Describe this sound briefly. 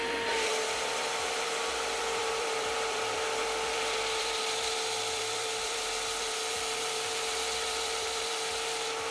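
SIP 01943 belt and disc sander's 1 hp motor starting up, with a steady whine that rises a little as it comes to speed.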